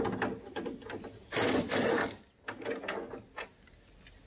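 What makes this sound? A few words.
cordless driver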